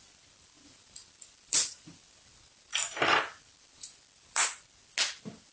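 K'nex plastic rods and connectors clicking and snapping together in the hands: a handful of sharp plastic clicks, the loudest about one and a half seconds in, with a short clatter of handled pieces midway.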